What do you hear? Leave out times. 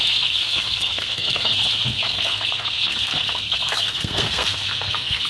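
A flock of desi chicken chicks peeping without a break, many high calls overlapping.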